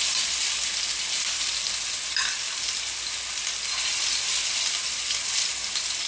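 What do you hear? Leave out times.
Turkey meatballs sizzling in olive oil in a stainless-steel skillet: a steady frying hiss. Metal tongs clink against the pan now and then as the meatballs are placed and moved.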